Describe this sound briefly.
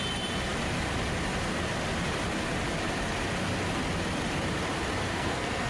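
Rollover automatic car-wash machine running over a car: a loud, steady rushing noise.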